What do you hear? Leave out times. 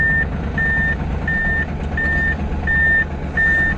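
Heavy truck's reversing alarm beeping at an even pace over the diesel engine running, the truck backing up.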